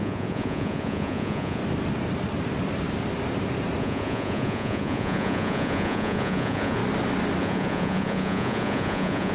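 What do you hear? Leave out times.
A cruise boat's engine droning steadily under wind buffeting the microphone and water rushing past the hull.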